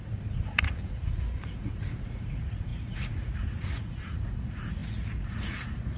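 Orange deshedding tool raked through a dog's short coat in short scratchy strokes, about two a second, over a steady low rumble. A sharp click about half a second in.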